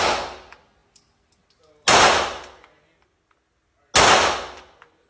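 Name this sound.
pistol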